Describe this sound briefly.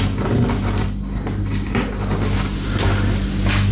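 African grey parrot digging its beak into a torn cardboard box of cape gooseberries, making a run of irregular small crackles, scrapes and tearing clicks from the cardboard and papery husks, over a faint steady low hum.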